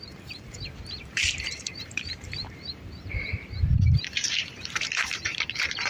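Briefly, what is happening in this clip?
A small bird chirping over and over in a quick run of short, high chirps.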